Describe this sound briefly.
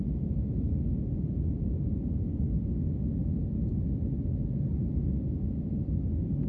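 Airbus A321 jet in flight heard from inside the passenger cabin by a window seat: a loud, steady low rumble of engine and airflow noise that stays even throughout.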